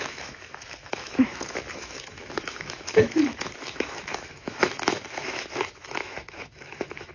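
Newspaper crinkling and rustling in many short crackles as it is crumpled and pushed bit by bit into a small paper pouch.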